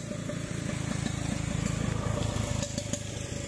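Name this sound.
motorcycle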